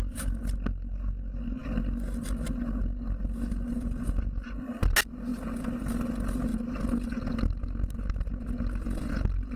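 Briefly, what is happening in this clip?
Scott Spark 960 mountain bike riding down a dirt and gravel trail, heard from a camera on the bike: a steady low rumble of tyres rolling over the ground, with many small clicks and rattles from the bike over the bumps.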